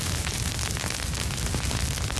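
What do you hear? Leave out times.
Vinyl record surface noise: dense, irregular crackle and pops over a steady hiss and low rumble.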